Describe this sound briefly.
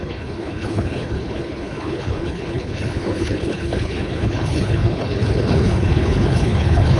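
Loaded coal hopper cars of a freight train rolling past, a steady rumble with wheels clattering over the rails.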